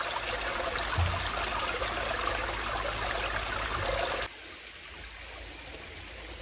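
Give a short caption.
Steady rushing of running water, like a small stream. It changes level abruptly several times.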